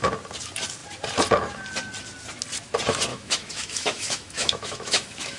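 Hands rubbing spice paste into a whole fish in an aluminium bowl: irregular wet rubbing with a series of short knocks and clicks against the bowl.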